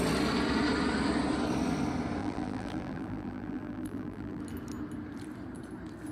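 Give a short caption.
A helicopter flying low overhead.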